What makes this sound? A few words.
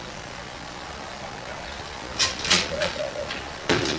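crate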